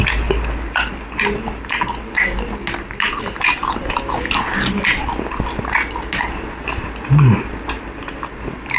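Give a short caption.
Close-up chewing and biting into a sauce-coated fried chicken drumstick: irregular wet mouth clicks and smacks with some crunch of the fried skin.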